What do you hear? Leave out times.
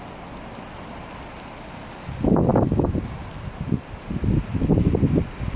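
Snowstorm wind gusting against a mobile phone's microphone in uneven rumbling surges.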